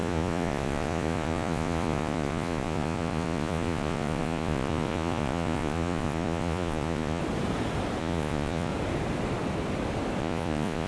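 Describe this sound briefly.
Steady, unbroken wash of ocean surf and falling rain on a sandy beach.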